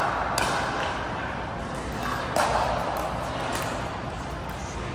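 Pickleball paddles striking a hard plastic ball in a rally: sharp pops that ring and echo around a large indoor hall. The pops come at the start, about half a second in and about two and a half seconds in, over a steady background of hall noise.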